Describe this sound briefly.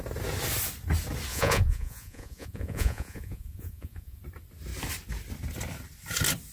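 Clicks, knocks and thunks of a car's interior fittings being handled, such as the gear lever and the glove box, with scraping of plastic trim in between.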